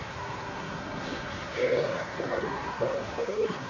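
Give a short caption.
Wood pigeon cooing.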